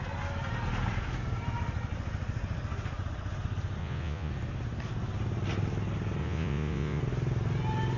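A motor vehicle engine running nearby: a low, steady rumble that grows louder in the second half, with faint voices in the background.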